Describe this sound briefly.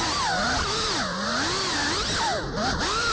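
FPV quadcopter's brushless motors and propellers whining loudly, the pitch rising and falling with the throttle, with a few brief dips where the throttle is cut.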